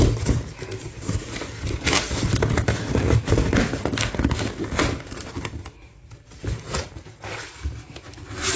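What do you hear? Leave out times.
A cardboard shipping box being opened by hand: packing tape torn open and crumpled kraft-paper packing rustled and crinkled, in irregular bursts with sharp clicks of cardboard handling.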